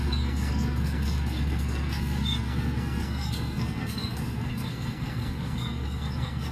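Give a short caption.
Bulldozer's diesel engine running steadily under load, with scattered light metallic clinks.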